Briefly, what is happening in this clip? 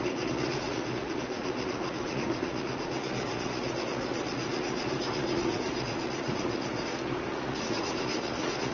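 Wooden comb drawn through short hair and scratched over the scalp: a faint, soft scratching, over a steady low hum.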